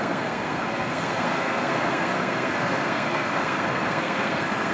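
Steady road traffic noise from cars driving past on a city street.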